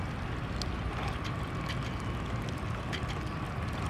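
Paddle wheels on a radio-controlled car churning and splashing through water. A faint steady whine comes from its electric motor, and wind rumbles on the microphone.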